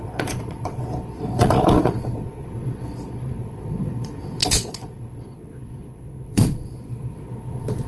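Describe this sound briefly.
A handful of separate sharp metal clicks and knocks as a Mul-T-Lock Interactive padlock is handled in a small bench vise and lifted out.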